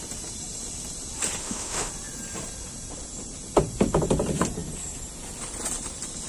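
Leafy tree branches being hooked and pulled down, the leaves and twigs rustling and snapping, with a sharp crack about four seconds in followed by a quick run of clicks. A steady high insect drone, like crickets, goes on underneath.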